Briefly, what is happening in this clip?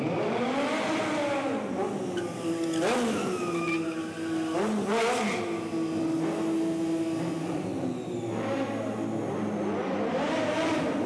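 Sportbike engine revved hard again and again, its pitch climbing and falling, with tyre squeal during stunt riding.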